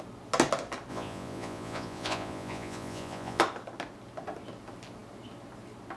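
A few light clicks and knocks on a plastic high-chair tray, with the loudest a single sharp knock about three and a half seconds in as a baby bottle is set down on the tray.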